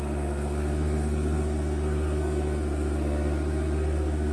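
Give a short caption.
Volvo S60R's turbocharged 2.5-litre inline five-cylinder engine, exhaust without catalytic converters, running at a steady fast idle just after a cold start.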